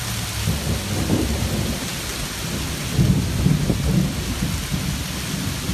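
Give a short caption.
Steady rain falling through tree leaves, with rolling thunder rumbling low underneath.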